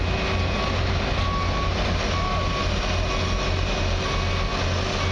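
A truck's reversing alarm beeping about once a second over the steady low running of heavy diesel engines from a concrete pump truck and ready-mix trucks.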